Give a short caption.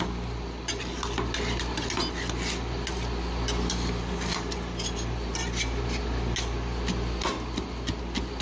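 Two metal spatulas rapidly chopping and scraping on a frozen steel ice-cream plate, a dense clatter of taps as they chop chocolate-covered pretzels into the ice cream base. A steady low hum runs underneath.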